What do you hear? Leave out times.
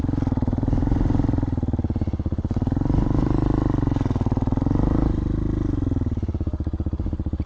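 Hawk 250 DLX dual-sport motorcycle's single-cylinder engine pulling along a trail under changing throttle, its pitch rising and falling in about five surges.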